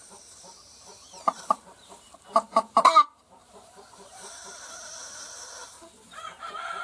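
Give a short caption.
Chickens calling.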